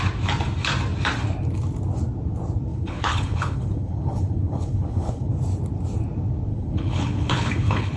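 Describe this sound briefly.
Disposable plastic glove and small plastic mixing bowl being handled while bleach mixture is worked into a mannequin's wet hair: faint rustling and scraping in a few short bursts, over a low steady hum.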